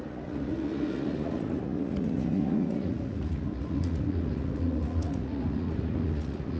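Steady low rumble with a droning hum, and a few faint clicks in the middle.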